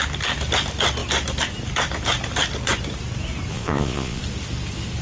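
Pepper mill being twisted over a skillet, grinding peppercorns in short rasping strokes about four a second for about three seconds. A single sharp knock follows about four seconds in, over a low steady hum.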